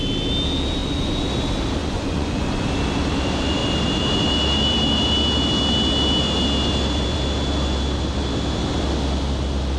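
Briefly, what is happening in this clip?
Piston engine and propeller of an aerobatic airplane heard from an onboard camera, running loud and steady through the manoeuvre with a heavy rush of wind.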